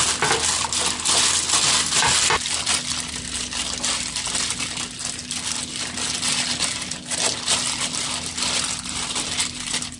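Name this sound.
food mixing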